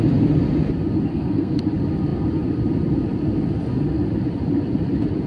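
Steady low rumble of an Airbus A320's cabin on final descent: engine and airflow noise heard from a window seat over the wing.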